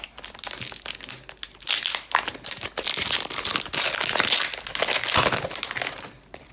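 Foil wrapper of a Pokémon TCG booster pack being torn open and crinkled by hand, a dense run of crackling that stops about five and a half seconds in.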